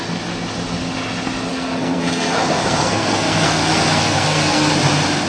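Outboard motor of a rigid inflatable boat running at speed, a steady engine drone that grows louder as the boat comes close. About two seconds in, the rush of water thrown off the hull and wake grows along with it.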